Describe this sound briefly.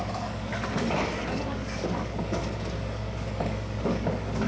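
Komatsu D85ESS-2 crawler bulldozer's diesel engine running steadily as the machine crawls on its steel tracks.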